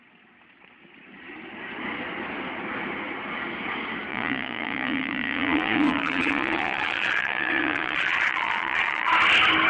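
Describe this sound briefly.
BMW M5 drifting: the tyres squeal loudly over the engine held at high revs.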